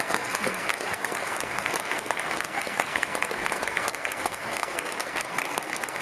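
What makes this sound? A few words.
audience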